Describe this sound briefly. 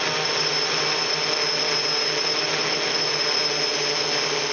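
Steady whine of a multirotor octocopter's eight electric motors and propellers, heard from the camera riding on board.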